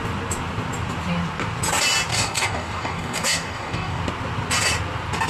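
Kitchenware clinking and knocking against a cooking pot as glutinous rice is stirred in broth: a handful of separate clatters, the loudest about two seconds in.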